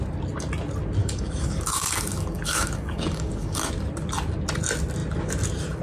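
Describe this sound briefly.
People chewing food close to the microphone, with scattered sharp clinks of a spoon and dishes.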